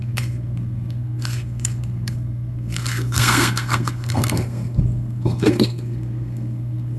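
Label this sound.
paintbrush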